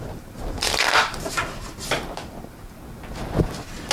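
An oracle card deck being shuffled by hand: short papery rustles and slaps of the cards, the loudest about a second in, then a quick run of card flicks near the end.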